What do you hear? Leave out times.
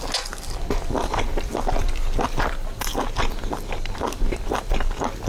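Chewing and biting into a crisp-crusted pan-fried flatbread.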